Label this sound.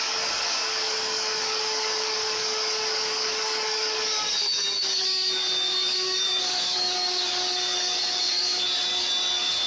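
router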